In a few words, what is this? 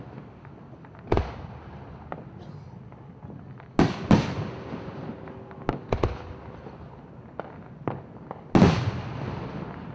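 fireworks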